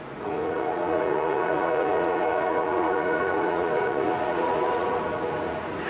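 A horn sounds one long, steady blast of several tones together, starting under half a second in, holding for about five seconds and fading near the end.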